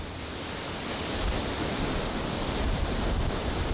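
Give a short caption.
Ocean surf washing and breaking.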